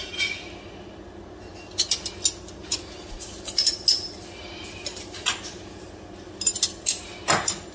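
Metal measuring spoons on a ring clinking and tapping against small glass spice jars: scattered light clicks in small clusters, the sharpest near the end, over a faint steady low hum.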